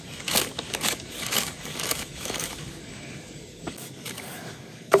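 Wooden rolling pin rolling flatbread dough on a wooden board: short scraping strokes about twice a second, easing off after about three seconds, with a sharp knock near the end.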